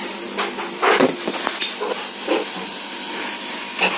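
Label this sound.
handling noise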